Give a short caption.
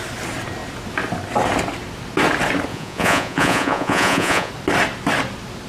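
Wooden chopsticks knocking and scraping against a plastic takeout clamshell and a ceramic bowl as food is tipped from one into the other.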